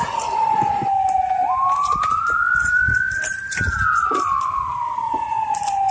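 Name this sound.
siren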